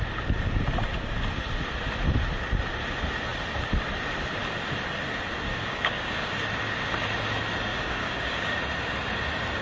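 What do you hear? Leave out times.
Wind buffeting the microphone in gusts over a steady wash of surf and a low, even hum.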